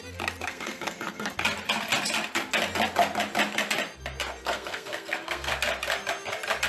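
Wire whisk beating eggs and yogurt in a bowl: rapid clicking of the wires against the bowl's sides, about eight strokes a second.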